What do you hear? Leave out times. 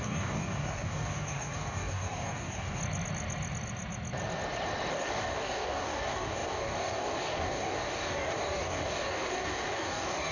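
Jet airliner engines running at an airport.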